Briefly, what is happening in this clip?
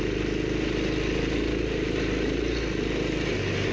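Small single-cylinder mini bike and quad engines running steadily under way, with wind rumbling on the microphone.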